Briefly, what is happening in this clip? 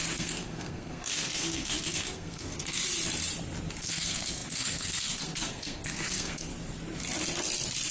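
Handfuls of sev, crisp fried gram-flour noodles, being crumbled and sprinkled over puris on a steel plate.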